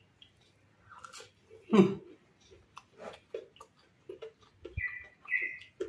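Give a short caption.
Close-up chewing and crunching of crispy fried tahu bakso.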